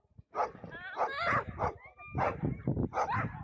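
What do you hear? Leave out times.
A dog barking over and over.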